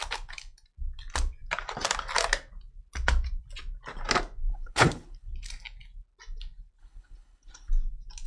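Foil trading card packs crinkling and clicking as they are pulled out of a cardboard hobby box and stacked on a table: a string of irregular short rustles and taps.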